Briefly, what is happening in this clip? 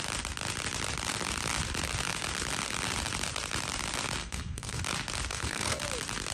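Ground fountain firework spraying sparks: a dense, continuous crackling over a steady hiss.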